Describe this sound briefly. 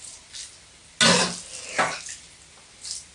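Metal spoons clinking and scraping against a ceramic bowl and a pan of fried rice: about half a dozen short clinks.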